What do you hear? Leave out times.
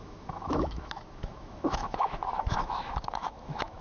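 Water splashing and sloshing as a hooked fish thrashes at the surface beside a kayak, mixed with irregular knocks and clicks.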